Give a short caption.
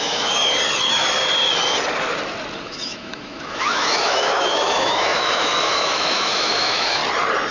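Electric RC drift car's HPI Firebolt 15T 540 brushed motor and drivetrain whining under throttle.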